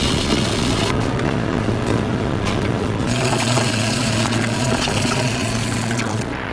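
Bunn frozen slush dispenser pouring slush into a paper cup: a hissing pour that stops and then starts again, over the machine's steady hum. The sound breaks off shortly before the end.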